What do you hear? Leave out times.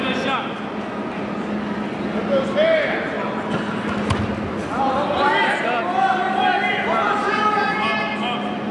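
Voices calling out in bursts during a wrestling bout, over a steady low hum.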